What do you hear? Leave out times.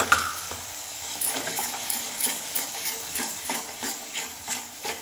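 Steel spatula knocking and scraping against an aluminium kadhai as a masala is stirred and fried.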